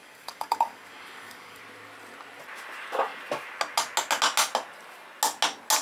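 Mallet tapping the new axle seal down into the bore of a Hydro-Gear transaxle housing: a few light clicks about half a second in, then a quick run of sharp taps from about three and a half seconds in that slows to a few spaced strikes near the end.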